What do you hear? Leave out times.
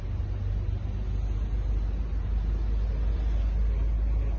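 Heavy diesel engine idling: a steady low rumble.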